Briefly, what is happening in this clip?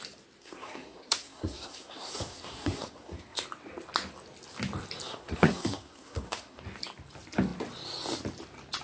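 Close-up eating sounds of someone eating chicken curry and rice by hand: irregular wet chewing and lip smacks, with squelches of fingers mixing rice into the gravy.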